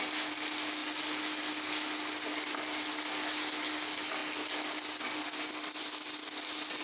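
Chopped onions and ginger-garlic paste sizzling steadily in hot oil in a nonstick kadai, stirred with a spatula with light scrapes and clicks: the paste being fried until its raw smell goes. A steady low hum runs underneath.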